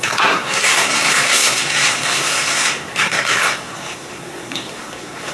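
Scissors snip open a packet of ready-made puff pastry with one sharp snip about half a second in, then the wrapper rustles and crackles for a couple of seconds as the rolled pastry is worked free, with a shorter rustle around three and a half seconds.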